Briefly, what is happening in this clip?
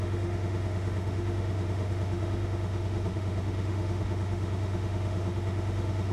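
Audi S8's 5.2-litre V10 idling steadily on cold idle after a cold start, its exhaust note coming through an X-pipe and out of the quad tailpipes. No revs: pitch and level stay even throughout.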